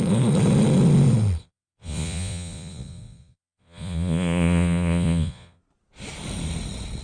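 A person snoring heavily, twice over. Each cycle is a loud, rough snore of about two seconds that rises and falls in pitch, followed by a quieter breath that fades out, with a brief silence before the next snore.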